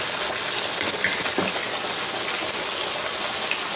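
Diced onion, celery and bell pepper sautéing in butter and sausage drippings in a hot pan: a steady sizzle, with a few light clicks about a second in.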